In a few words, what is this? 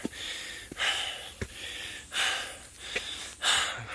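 breathing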